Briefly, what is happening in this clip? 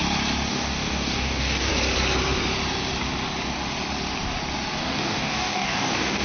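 Heavy rain falling steadily, with vehicles passing on the flooded road and tyres hissing through the water.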